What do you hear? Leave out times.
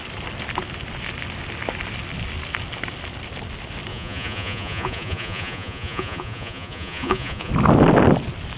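Mountain bike tyres running fast over a loose gravel forest road: a steady crunching hiss with many scattered clicks of stones and the bike rattling.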